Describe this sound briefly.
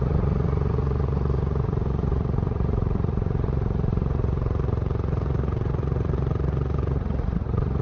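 Exhaust note of a Yamaha SR400's air-cooled single-cylinder four-stroke engine, breathing through a Goods tapered cone slip-on muffler, running steadily while the motorcycle cruises.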